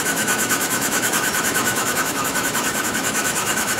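Coloured pencil rubbing faintly on paper in quick, even back-and-forth shading strokes.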